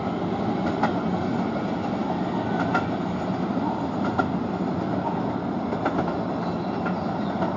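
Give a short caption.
Keihan 10000 series electric commuter train pulling out.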